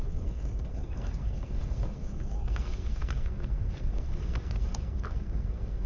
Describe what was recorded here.
Horses in a pasture. You can hear horse chew (-: